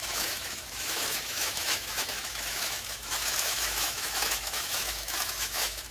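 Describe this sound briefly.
Packaging crinkling and rustling with many small clicks as a product box is unwrapped and opened by hand.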